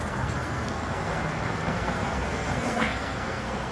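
Steady road-traffic noise from cars passing through the intersection. About three seconds in, the Polara N4 accessible pedestrian push button's speaker says a short "wait".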